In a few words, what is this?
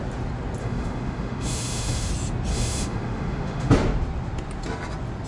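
spray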